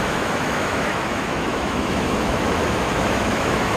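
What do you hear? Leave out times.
Lake surf washing onto a freshwater beach: a steady wash of waves that swells and eases gently.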